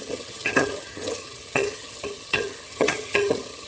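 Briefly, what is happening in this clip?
Spatula stirring sliced onions frying in mustard oil in a metal pot.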